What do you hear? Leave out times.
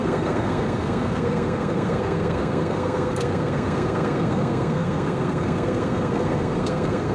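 A steady, loud engine drone with a constant hum, unchanging throughout.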